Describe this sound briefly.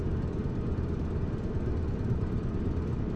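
Running noise of an ER2R electric multiple unit heard inside the carriage: a steady, loud rumble of wheels and running gear on the track.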